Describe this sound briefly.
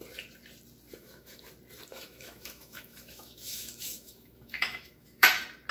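Gloved hands rubbing salt over a raw whole chicken in a ceramic dish.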